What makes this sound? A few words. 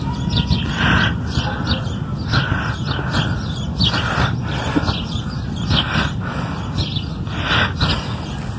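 breathing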